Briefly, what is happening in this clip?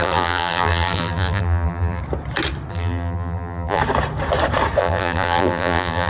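Cardboard box and paper packaging being handled: irregular rustling, scraping and small taps.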